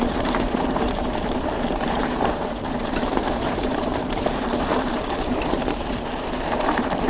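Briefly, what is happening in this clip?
Mountain bike rolling over a stony trail.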